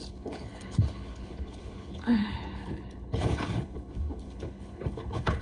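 Scattered knocks and clatters of things being handled, the sharpest about five and a half seconds in, with a brief short voice-like sound about two seconds in.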